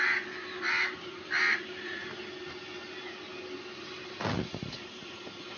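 A bird calling three times, harsh calls about two-thirds of a second apart, over a steady low hum. About four seconds in there is a single loud thump.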